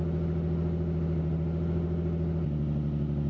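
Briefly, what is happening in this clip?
Nissan 350Z's 3.5-litre V6 idling steadily.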